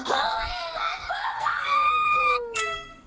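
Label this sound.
scream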